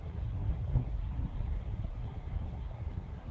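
Low, steady rumble of a car with no clear engine note, slowly fading.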